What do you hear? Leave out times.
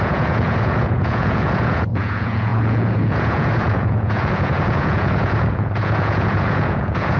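Aircraft cannon and machine-gun fire in long rapid bursts over a steady low engine drone, as strike aircraft strafe shipping.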